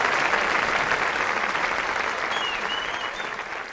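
Audience applauding at the end of a band performance, the clapping steadily fading out.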